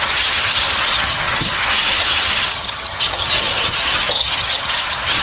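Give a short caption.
A steady hiss, with a few sharp clicks of snail shells landing in a steel wok as handfuls are dropped in from a plastic colander.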